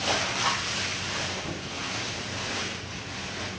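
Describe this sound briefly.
Plastic sack rustling and scrunching as its gathered neck is handled and tied shut with twine, in irregular surges.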